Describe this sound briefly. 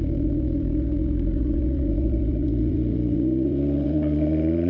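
Golf 5 GTI Edition 30's turbocharged four-cylinder exhaust, with a Friedrich Motorsport exhaust system and a 200-cell Zeller sports catalytic converter, heard at the tailpipe while driving.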